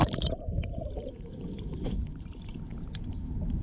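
Pool water splashing as it closes over a waterproof camera at the start, then a steady muffled low rumble and gurgle of water heard through the submerged camera.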